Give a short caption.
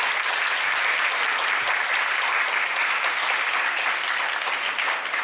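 Audience applauding.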